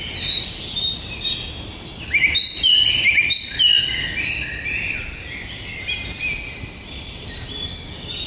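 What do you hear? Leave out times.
Birdsong: many varied high chirps and trills.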